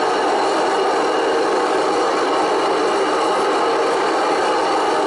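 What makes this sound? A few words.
propane burner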